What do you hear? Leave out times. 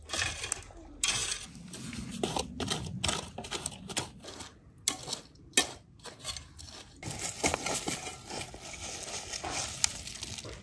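Shovel scraping and digging through ash, charcoal and earth in a fire pit.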